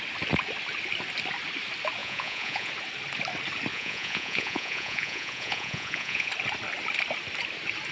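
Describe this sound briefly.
Shallow stream running over stones and dirt down a forest path, a steady trickling, babbling sound, with a few short sharp clicks scattered through it.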